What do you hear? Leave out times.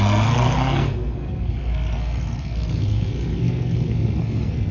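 Cars driving past one after another, among them a C4 Corvette's V8, the engine noise swelling and rising in pitch several times as each car accelerates by.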